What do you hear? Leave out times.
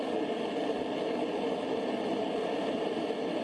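Mr. Volcano Hero propane forge burner running, a steady, unchanging rush of burning gas.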